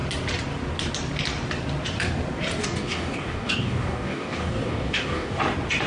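Small plastic sauce sachet crinkling and clicking as it is handled and squeezed, in scattered short ticks with a louder rustle about five and a half seconds in.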